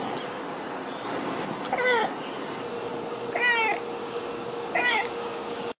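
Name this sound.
cat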